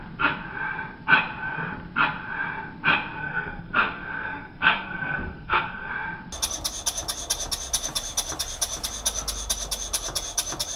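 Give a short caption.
Perseus horizontal model steam engine running on compressed air.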